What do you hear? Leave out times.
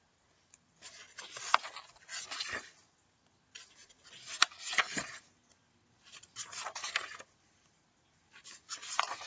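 Paper pages of a paperback coloring book being turned by hand, each turn a short rustle.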